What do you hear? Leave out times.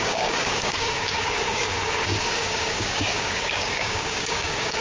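Hands handling blood cockle shells and food, with frequent small sharp clicks and taps of shell against shell and stone, over a steady background hiss.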